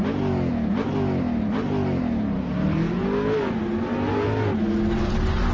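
Car engine revved up and down several times, its pitch rising and falling in quick blips.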